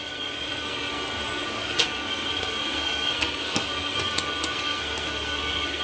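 Steady hum of a UV DTF printer standing powered on, with several fixed tones over a low drone, and a few faint clicks as the laminate film is handled on the roller.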